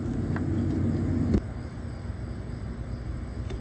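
A steady low rumble with a thin high whine over it. A single sharp click comes about one and a half seconds in, after which the rumble is quieter.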